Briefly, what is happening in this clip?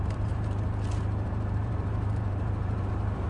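Inside the cabin of a 1972 Volkswagen Super Beetle cruising steadily on the highway: the air-cooled flat-four engine's constant low drone mixed with road noise.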